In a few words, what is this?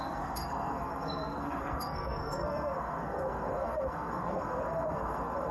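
bird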